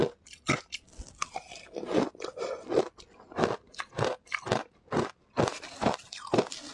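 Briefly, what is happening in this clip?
Shaved ice dusted with matcha and milk powder being crunched and chewed in the mouth, close to a clip-on microphone.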